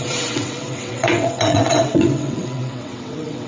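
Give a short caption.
Wooden spoon stirring keema and potato cubes in watery gravy in an aluminium pressure cooker, scraping and knocking against the pot in several clusters of sharp taps, with the hot pan sizzling underneath.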